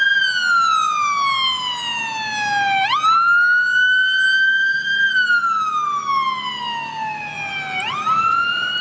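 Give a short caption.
Emergency vehicle siren wailing: each cycle jumps up, climbs a little.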